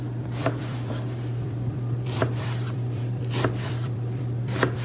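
Kitchen knife slicing through a tomato, its blade tapping the plastic cutting board four times in about four seconds, over a steady low hum.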